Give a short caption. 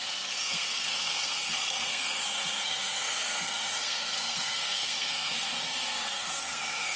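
Brazing torch flame running steadily and loudly while heating a copper refrigerant line joint.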